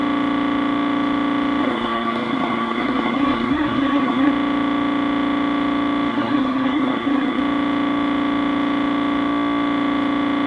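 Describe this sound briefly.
Audio feedback held as a steady drone: many tones sounding at once without change, the strongest a low hum-like tone with a higher ringing tone above it.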